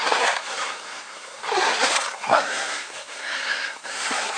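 Boots wading through shallow marsh water, sloshing and splashing with each step, several strides in a row.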